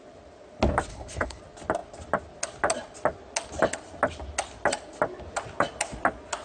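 Table tennis rally: the ball clicking in quick alternation off the paddles and the tabletop, about two to three sharp clicks a second, starting about a second in and ending near the end.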